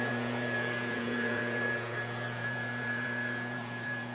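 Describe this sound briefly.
Handheld two-stroke leaf blower running steadily, a steady engine drone under a high whine.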